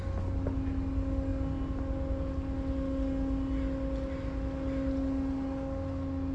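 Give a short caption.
A car ferry coming in to its dock.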